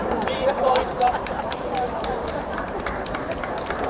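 Background chatter of many people in a large hall, with voices overlapping and no one voice standing out, and frequent light ticks and taps throughout.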